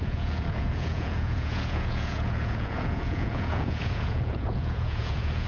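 A small boat's outboard motor running steadily at trolling speed, heard as a continuous low drone. Heavy wind buffets the microphone over the rush of choppy sea.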